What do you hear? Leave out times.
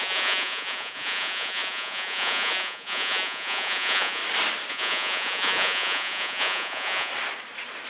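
Plastic packaging crinkling and rustling, and a cardboard box being handled, as an air rifle and its parts are unpacked, with a couple of knocks of items set down.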